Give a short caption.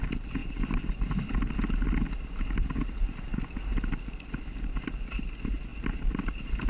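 Mountain bike riding fast down a rough dirt singletrack: a steady low rumble of tyres on the trail, broken by frequent rattles and knocks as the bike hits bumps.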